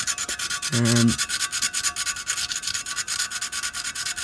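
Coarse sandpaper rubbed by hand in rapid back-and-forth strokes over the painted metal body of an old clockwork model locomotive, stripping the old paint off.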